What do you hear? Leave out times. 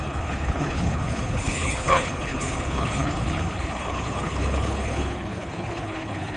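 Ginove Rotopac side-loader garbage truck's diesel engine running as it drives along and pulls up to the curb, with sharp air-brake hisses a couple of times and some high brake squeal.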